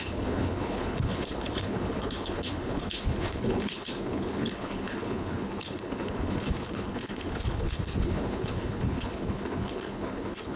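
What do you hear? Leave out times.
Hard plastic parts of a Transformers Sixshot figure clicking and knocking as the toy is handled and transformed: irregular sharp clicks.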